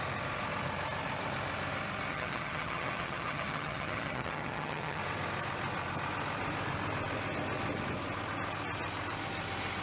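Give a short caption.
FPT 6.7-litre six-cylinder diesel of a 2015 Case IH Farmall 140A tractor running steadily at idle.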